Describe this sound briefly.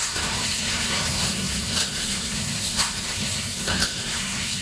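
Sausage slices, ham and garlic sizzling in a nonstick wok while a metal spatula stirs them, with a short scrape or click at each stroke against the pan. A steady low hum sits underneath.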